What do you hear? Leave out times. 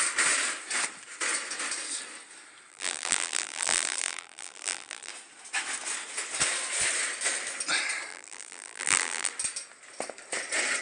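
Wire cage trap rattling and clanking as it is handled and fitted into place, an irregular run of metal clicks and knocks.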